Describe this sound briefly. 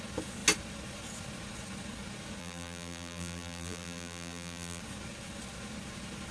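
Steady low background hum.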